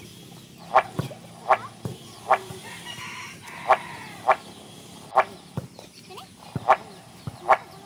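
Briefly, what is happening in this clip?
Chickens clucking.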